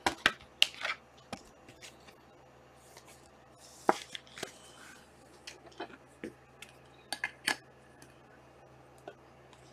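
Panini Select trading cards being handled and flipped through: scattered light clicks and taps, with a cluster of louder ones in the first second and another about three quarters of the way through.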